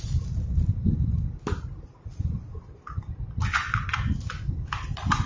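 Small plastic toys clicking and tapping as a child handles them: a sharp click about one and a half seconds in, then a quick cluster of clicks around four seconds and a few more shortly after, over a low rumble of the phone being handled.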